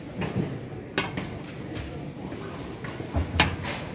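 Background noise of a large exhibition hall, with a few sharp clicks or knocks and a dull thump about three and a half seconds in, the loudest sound.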